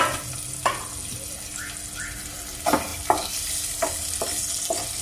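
Onion chunks sizzling in hot oil in a nonstick pan while a spatula stirs them. The spatula knocks against the pan many times, sharpest just after the start.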